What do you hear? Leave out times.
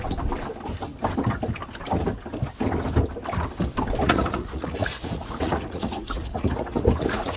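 A small wooden boat rocking in choppy water: waves slapping the hull and gusts of wind on the microphone, with irregular knocks and rattles throughout.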